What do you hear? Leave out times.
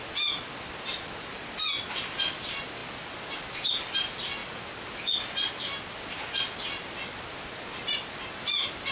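Finches chirping.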